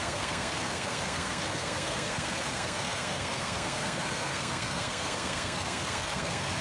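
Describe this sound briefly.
Small forest waterfall splashing onto rocks.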